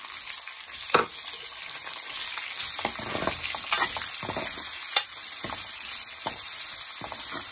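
Chopped onions sizzling in hot oil in a kadhai while being stirred, with a few sharp knocks, the loudest about a second in.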